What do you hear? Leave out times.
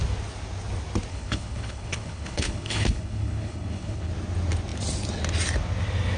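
Low steady rumble with scattered sharp clicks and knocks.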